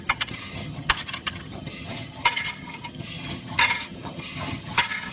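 Small metal parts clinking as a Fanuc M-1iA delta robot picks them off a conveyor and drops them into a sorting bin. Sharp clinks with a short ring come every second or so, over a steady low hum.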